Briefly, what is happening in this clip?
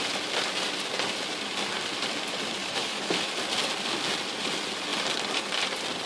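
Rain drumming on a car's roof and windshield, heard inside the cabin. It is a steady patter with a few louder single drop hits.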